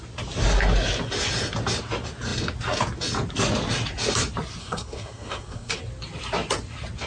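Close-miked eating sounds of a person biting into and chewing a large burger: wet mouth clicks and chewing noises scattered throughout, with a heavier bite sound about half a second in and a sharp click a little before the middle.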